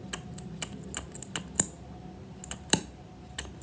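Sticky clicks and pops of a lip gloss wand applicator dabbed and drawn across the lips, irregular and sharp, with the loudest clicks about one and a half and two and a half seconds in.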